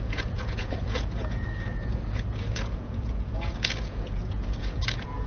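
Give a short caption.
Dry tobacco leaves crackling and rustling as they are handled and rolled into a cigar by hand, a scatter of short crisp clicks over a steady low rumble.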